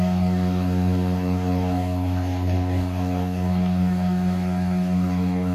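Britten-Norman Islander's twin piston engines and propellers running steadily on the runway, heard inside the cockpit as a steady low drone.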